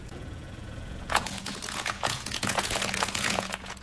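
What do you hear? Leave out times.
Plastic toy guns cracking and snapping as a car tyre rolls over them: a single sharp click.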